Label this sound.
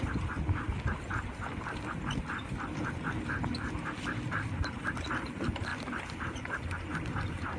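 dog cart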